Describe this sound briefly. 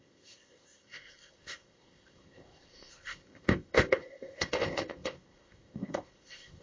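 Sparse, faint clicks and knocks of a plastic blender jar being handled and set onto its motor base.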